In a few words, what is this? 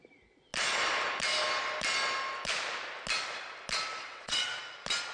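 gunshot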